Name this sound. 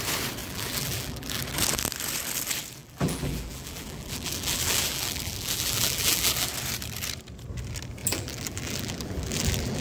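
phone handling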